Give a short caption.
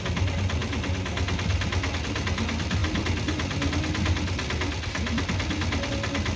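BCN covered freight wagons rolling slowly past, their wheels running over the rails and points with a steady low rumble and a dense, rapid clatter.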